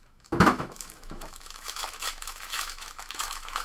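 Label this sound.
card pack wrapper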